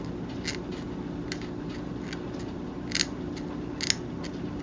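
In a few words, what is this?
dental curette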